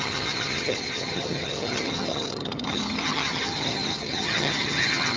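Fishing reel being worked against a fish on a hard-bent rod, its gears giving a fine, fast ticking, over a steady low background hum.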